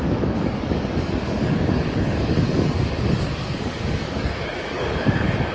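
Engines of a distant twin-engine jet airliner running on the runway: a steady, uneven rumble with a faint hiss above it.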